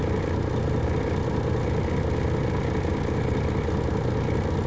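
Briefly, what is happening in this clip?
Detroit Diesel Series 60 inline-six diesel of an MCI D4000 coach running steadily, heard from inside the bus.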